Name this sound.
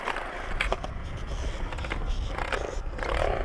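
skateboard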